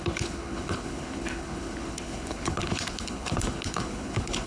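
Keys being tapped to add up a sum on a calculator: a few sharp clicks about a second in, then a quicker irregular run of key presses over the second half.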